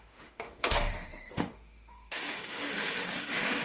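Polystyrene foam shipping box being handled: a couple of sharp knocks as it is put down, then a long stretch of noisy scraping and squeaking of foam against foam and the floor, with another knock near the end.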